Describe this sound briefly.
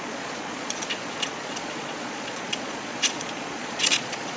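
Light metallic clicks and taps from a solenoid and small bolts being handled against an automatic transmission valve body.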